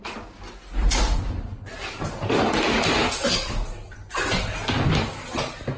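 Rustling of a towel or blanket and handling knocks, heard as a few noisy bursts, the loudest about two and a half seconds in.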